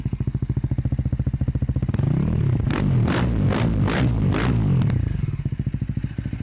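KTM 450 SX-F single-cylinder four-stroke engine through an Akrapovic exhaust, idling with a steady lumpy beat. About one and a half seconds in, the throttle is blipped several times in quick succession, each rev rising and dropping sharply. It then settles back to idle.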